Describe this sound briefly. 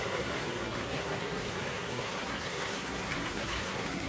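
Shallow river channel flowing over gravel: a steady rushing of moving water that swells and eases slightly, with a low rumble of wind on the microphone.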